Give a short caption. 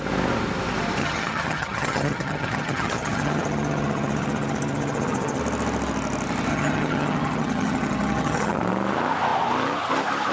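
Hot rod engine running and pulling away.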